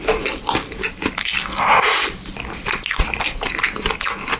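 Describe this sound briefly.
Close-miked chewing of a mouthful of whipped-cream sponge cake: steady, irregular wet mouth smacks and small clicks.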